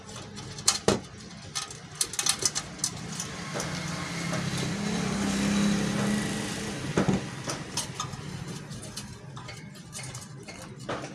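Light clicks and clinks of a coiled heater element wire and pliers being worked into a clay heater plate, with a low rumble that swells and fades in the middle, a vehicle going past.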